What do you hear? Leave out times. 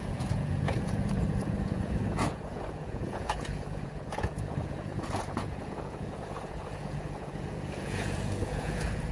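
A boat's motor running steadily under way, with water rushing past the hull and wind on the microphone.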